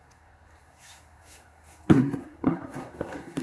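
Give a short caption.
Hands working tape onto a plastic bottle: faint rustling.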